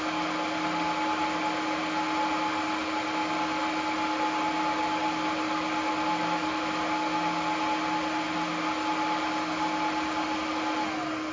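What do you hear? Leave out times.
Aruba S3500-48P PoE switch's cooling fans running at full speed, a steady whir with a whine and a faint pulsing hum.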